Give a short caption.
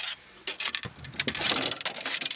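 Fishing rod and reel handled against the side of a metal boat: irregular bouts of clicking, knocking and rattling with short gaps between them.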